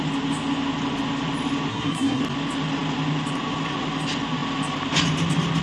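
Steady low motor hum from a running household appliance, with a few faint handling clicks in the second half and a louder one near the end.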